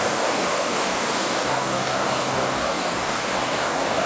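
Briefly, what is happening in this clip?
Swollen, flash-flooding stream rushing through brush and saplings: a steady, unbroken rushing of fast water.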